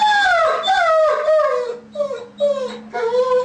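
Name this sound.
dog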